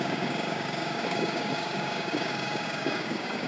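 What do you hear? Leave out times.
Motorcycle engine running steadily as the bike is ridden slowly, mixed with steady wind and road noise.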